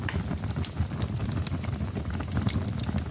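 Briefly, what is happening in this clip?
Wood fire crackling: irregular sharp pops and snaps over a steady low rush.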